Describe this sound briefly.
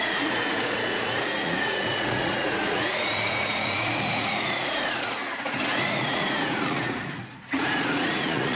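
Reciprocating saw cutting into a wall's drywall and framing.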